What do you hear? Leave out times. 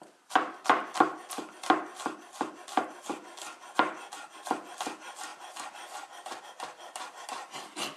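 Chef's knife mincing garlic on a wooden cutting board.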